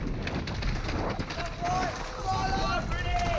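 Wind rushing over a helmet-camera microphone while a downhill mountain bike rattles and clatters at speed over a rough dirt trail. In the second half, three drawn-out shouted calls from voices cut through the wind.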